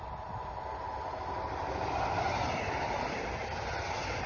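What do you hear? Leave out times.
Double-deck regional express train hauled by an electric locomotive approaching and passing at speed.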